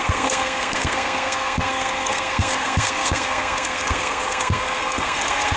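About a dozen short, dull, low thumps at irregular spacing, over a steady background hum.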